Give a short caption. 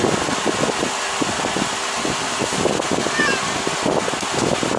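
A cat play-fighting with a person's hand on bedding: irregular scuffling and rustling of fur and fabric, with small cat sounds now and then.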